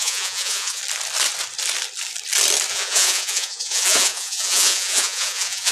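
Clear plastic packaging bag crinkling and crackling as it is handled and opened around a folded garment, with irregular louder bursts.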